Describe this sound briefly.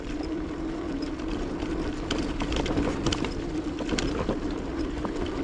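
Bicycle riding heard from the rider's own camera: a steady hum of tyres rolling, with frequent short clicks and rattles from the bike over the path.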